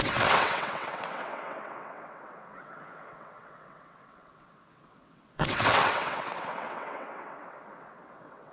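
Two shots from a Ruger Vaquero single-action revolver in .45 Colt, about five seconds apart. Each crack is followed by a long rolling echo that dies away over three to four seconds.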